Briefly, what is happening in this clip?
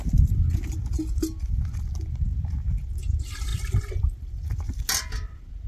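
Water being poured and splashing from metal pots, with clinks and knocks of the pots and a steel flask being handled.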